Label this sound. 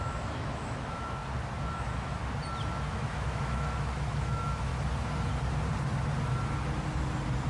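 reversing vehicle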